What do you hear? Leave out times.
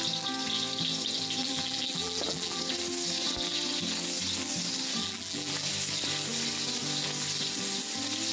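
Chopped garlic and onion sizzling steadily in hot oil in a wok, being sautéed and stirred with a slotted metal spatula.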